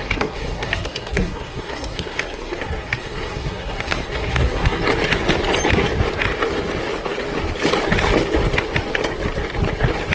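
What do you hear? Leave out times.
Bicycle on 700x38c tyres riding over rough, rocky ground: the tyres crunch and the bike rattles with dense, irregular clicks.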